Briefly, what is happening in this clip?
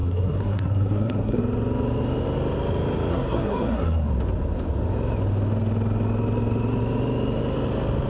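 Yamaha Super Ténéré parallel-twin engine heard while riding, its note climbing in long rises as the bike accelerates through the gears, over a steady low rumble.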